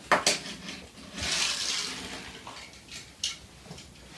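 Small die-cast toy cars on a wooden windowsill: two sharp clicks as a car is set down, a short rolling hiss of its wheels along the wood, then another light tick.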